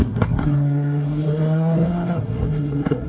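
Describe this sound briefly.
Rally car engine revving hard, its pitch climbing and dropping again and again through gear changes.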